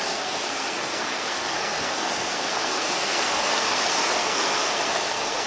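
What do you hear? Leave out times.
Sea waves washing on the shore.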